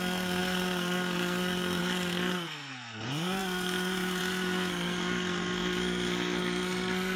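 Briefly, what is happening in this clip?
Husqvarna 181 SE two-stroke chainsaw bucking a pine log.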